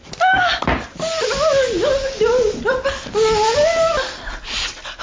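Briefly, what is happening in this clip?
A quick run of sharp knocks and thuds, like a board and plate being handled hard.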